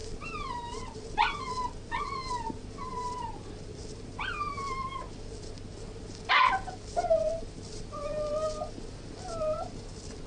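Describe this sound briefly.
Cairn terrier whining: a string of short, high whimpers, most falling in pitch.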